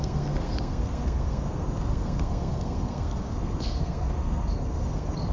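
Wind rumbling steadily on the microphone, with a few faint, short high chirps.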